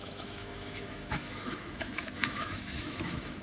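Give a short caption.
Lightweight sand poured from a plastic bag into a clear plastic ant farm.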